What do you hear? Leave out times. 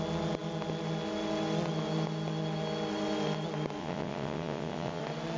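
DJI Phantom 2 quadcopter's four electric motors and propellers whining steadily, the pitch stepping up and down a few times as the throttle adjusts.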